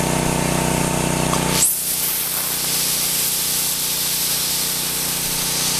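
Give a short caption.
Pressure washer running steadily, its water broom attachment's jets spraying hard onto concrete, a steady hiss over the machine's hum.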